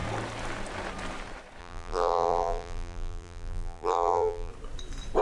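A dog barking three times, loud and short, about two seconds apart. The barks come after a couple of seconds of rushing noise.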